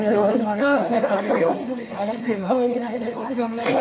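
A group of people chatting, several voices talking over one another.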